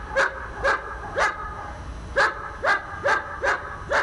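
A protection-trained dog barking in a steady, rapid series of about two barks a second, with a pause of about a second midway.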